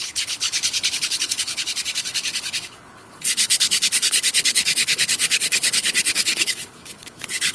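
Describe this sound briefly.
Sotol hand-drill spindle spun hard between the palms, grinding in the notch of a sotol hearth board with a fast, even rasp.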